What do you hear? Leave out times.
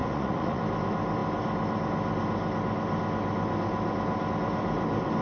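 Heavy diesel engine idling steadily, a constant low rumble with a steady hum over it.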